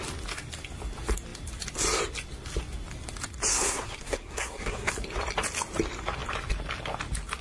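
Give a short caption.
Crunching and chewing as a person bites into and eats a crisp roasted-seaweed wrap topped with salmon. There are a few louder crunching bites in among steady chewing.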